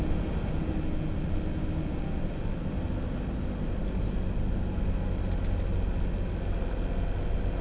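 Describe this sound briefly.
Motorhome driving slowly, engine and tyre noise heard from inside the cab as a steady low hum.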